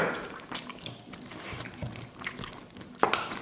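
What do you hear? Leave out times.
Close-miked eating with the fingers: chewing and biting into chicken pieces, with wet squishing as rice and curry are mixed by hand. Scattered short smacks and clicks.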